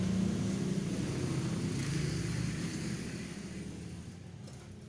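An engine running with a steady low hum, loudest in the first few seconds, then fading away over the last two seconds.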